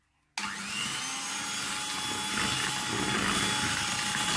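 Electric hand mixer running steadily with a faint whine, its twin beaters working icing sugar into butter for buttercream frosting. It cuts in abruptly about half a second in.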